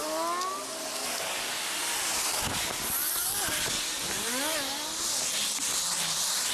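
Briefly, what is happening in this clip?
Road traffic passing close by on a multi-lane road.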